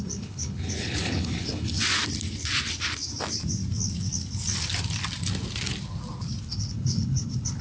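Cricket chirping in a steady run of short, high chirps, several a second. A brief rustle stands out about two seconds in, with softer rustles later and low handling rumble throughout.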